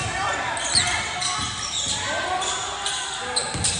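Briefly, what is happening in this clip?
Basketball bouncing on a hardwood gym floor amid players' and spectators' voices, echoing in a large hall.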